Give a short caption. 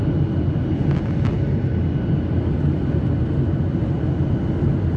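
Jet airliner cabin noise heard from a window seat over the wing in flight: a steady, dense low rumble of engines and airflow with a faint steady whine above it.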